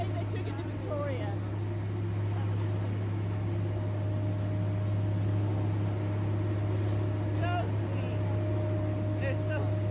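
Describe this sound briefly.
Several people chatting close by over a loud, steady low hum.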